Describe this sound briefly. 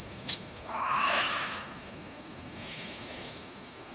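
Cicadas droning in one steady high-pitched buzz that grows louder in steps.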